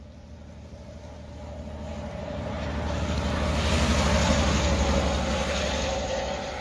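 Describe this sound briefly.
DE15 diesel locomotive with a Russell snowplow approaching and passing, its diesel engine droning under a rush of snow being thrown aside.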